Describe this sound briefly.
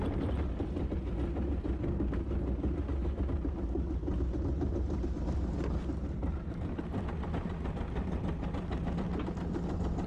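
A small fishing boat's engine idling steadily.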